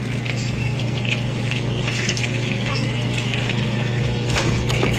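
Newly hatched quail chicks peeping and scrabbling in a hatcher tray over a steady low machine hum from the hatcher.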